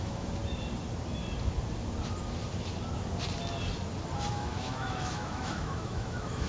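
Outdoor field ambience with a steady low wind rumble and distant animal calls: a string of short calls and a longer drawn-out call about four and a half seconds in.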